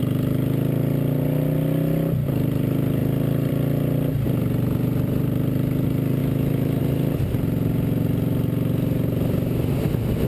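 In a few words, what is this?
motorcycle engine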